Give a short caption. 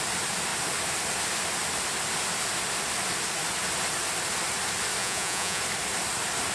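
Rushing water: a steady, even rush with no separate splashes or changes.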